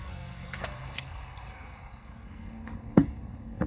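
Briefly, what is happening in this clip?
A steady high-pitched insect drone.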